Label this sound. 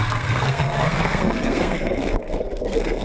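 water bubbles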